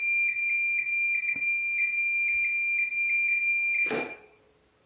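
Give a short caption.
Multimeter continuity buzzer giving a steady high beep through the KE-Jetronic idle micro switch.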